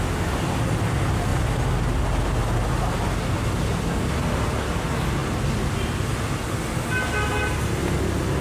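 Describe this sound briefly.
Steady street traffic running past.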